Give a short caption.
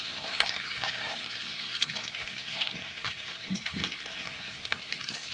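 Egg pieces sizzling faintly in a non-stick frying pan over raised heat, with the soft scrapes and taps of a spatula stirring and turning them, a couple of louder taps along the way.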